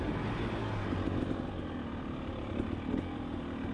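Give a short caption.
2023 Husqvarna TX300 two-stroke dirt bike engine running under load, pitch rising and falling with the throttle.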